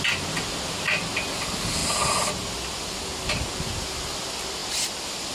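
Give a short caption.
Sharp metal clicks and knocks from tools and parts being fitted to an air compressor's base during assembly.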